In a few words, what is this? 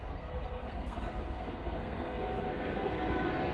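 train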